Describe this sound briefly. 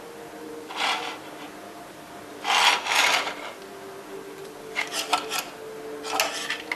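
Handling noise from a TV main circuit board being lifted and turned over on a workbench: several short rubbing and scraping bursts with a few clicks.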